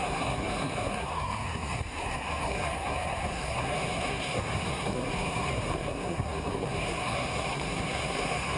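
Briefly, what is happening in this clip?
Tricopter's three electric motors and propellers whining steadily in flight, picked up by the camera on the airframe.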